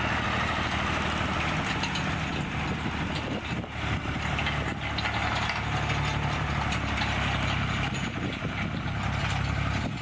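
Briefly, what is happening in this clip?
Massey Ferguson 135 tractor engine running at a steady speed as it tows a chain pasture harrow over grass, with a few brief breaks in the sound.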